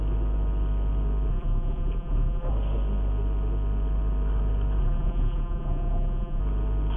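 Steady low electrical mains hum with a faint knock about two and a half seconds in.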